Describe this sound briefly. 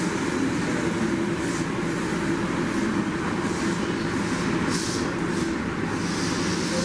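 Neoplan AN440LF electric trolleybuses running through the busway tunnel: a steady hum from the electric drive over a constant rumble of noise.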